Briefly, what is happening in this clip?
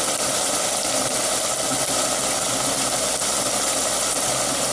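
Breaded globemallow stems deep-frying in hot oil in a fry basket, a steady sizzle.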